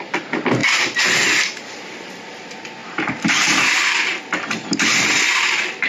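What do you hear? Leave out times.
Cordless drill/driver running in short bursts, about four runs with clicks between them.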